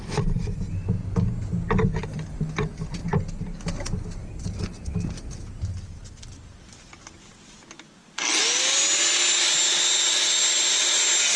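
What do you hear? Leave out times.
Scattered knocks and clatter.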